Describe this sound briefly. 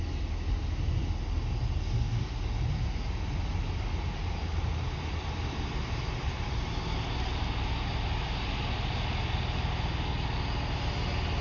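Class 158 diesel multiple unit running in and standing at the platform, its underfloor diesel engines running.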